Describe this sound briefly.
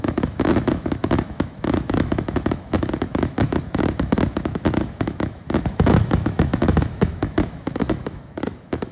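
Fireworks finale barrage: aerial shells bursting in a rapid, unbroken run of bangs, one on top of the next.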